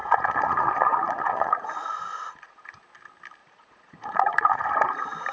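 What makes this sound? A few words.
underwater gurgling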